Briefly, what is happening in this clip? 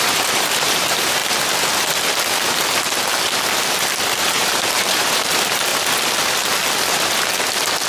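Steady rain falling.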